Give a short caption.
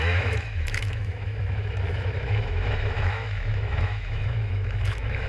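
Kawasaki 650SX stand-up jet ski's two-stroke engine running, heard through a camera mounted on the hull, with water splashing and slapping against it several times.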